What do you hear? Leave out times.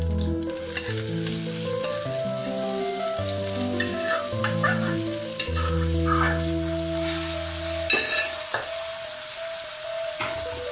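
Boiled brown chickpeas sizzling in a hot coconut-oil tempering of mustard seeds, ginger, red chillies and curry leaves as they are stirred in a kadai.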